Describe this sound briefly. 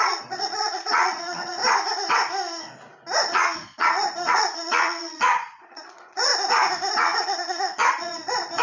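Rubber screaming-chicken squeeze toy squawking again and again as it is squeezed.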